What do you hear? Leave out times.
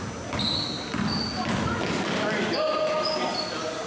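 Basketball game on a gym's hardwood court: a ball bouncing, and sneakers squeaking several times.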